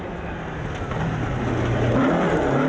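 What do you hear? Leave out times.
Rally cars at full throttle on a loose gravel stage: engines rise and fall in pitch through gear changes and lifts, with tyres scrabbling on the gravel.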